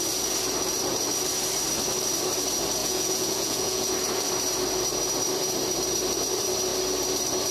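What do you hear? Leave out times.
Steady machinery roar with a constant high whine, holding even throughout.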